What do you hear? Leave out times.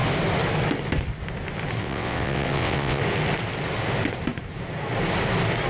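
Aerial firework shells bursting over a steady rushing background noise.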